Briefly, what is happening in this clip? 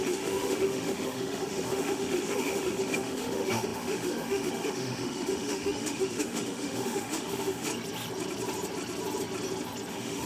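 Large-format 3D printer running a print: its stepper motors whir continuously as the gantry and print head move, a steady hum that wavers constantly with the head's changes of direction.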